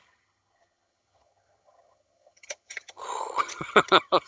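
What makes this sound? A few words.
rifle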